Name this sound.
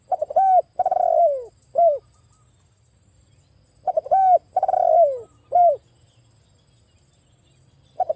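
dove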